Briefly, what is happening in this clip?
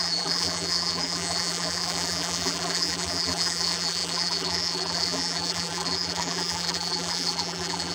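Crawler bulldozer working under load, its diesel engine droning steadily with a high wavering metallic squeal from the steel tracks and undercarriage.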